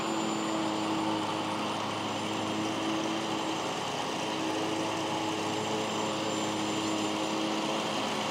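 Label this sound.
RC airplane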